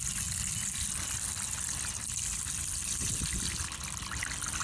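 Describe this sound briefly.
Water trickling and spraying from the blue fill tube at the base of a plastic vacuum chicken waterer as it is filled from the bottom, over a steady low rumble.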